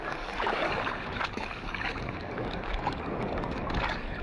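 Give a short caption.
Sea water splashing and sloshing close around a phone held at the surface among waves, with many short irregular splashes over a constant wash of water.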